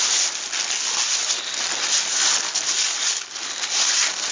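Blue plastic tarp crinkling and rustling as it is grabbed and bunched by hand, a dense irregular crackle throughout.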